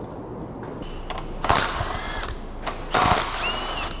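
Cordless impact wrench undoing the oil pan bolts on a BMW N62 V8, in two bursts of about a second each with the motor whine rising and falling.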